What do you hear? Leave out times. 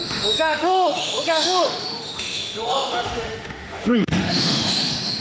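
Basketball game in a gymnasium: a basketball bouncing on the hardwood court, with players and spectators shouting and calling out, echoing around the hall.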